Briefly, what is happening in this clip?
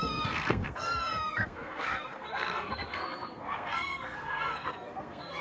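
A flock of silver gulls calling all at once, many short harsh squawks overlapping without a break.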